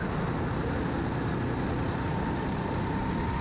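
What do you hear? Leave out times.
Go-kart engine running hard throughout, its pitch rising and falling as the kart accelerates and slows through the turns, with wind and tyre noise over the kart-mounted camera.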